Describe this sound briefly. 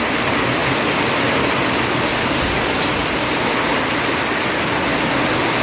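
Steady rain falling on wet concrete paving and stone steps, an even, unbroken hiss of water.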